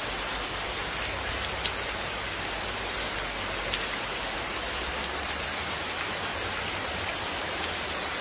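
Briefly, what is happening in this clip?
Steady rain falling, an even hiss of rain with a fine patter of drops.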